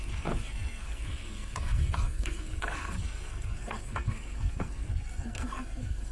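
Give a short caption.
Corned beef and onions sizzling in a frying pan while a spatula stirs them, scraping and tapping against the pan several times.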